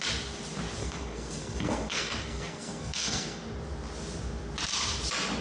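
Fencing swords and daggers clashing and scraping during sparring: a run of sharp, irregular clinks and short scrapes, about eight in all.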